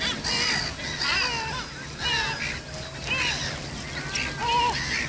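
A colony of black-headed gulls calling: many harsh, short, arching calls overlapping one after another, about one or two a second.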